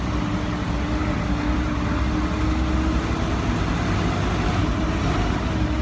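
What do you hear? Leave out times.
Large truck's engine running as it drives, heard inside the cab: a steady drone over low road rumble.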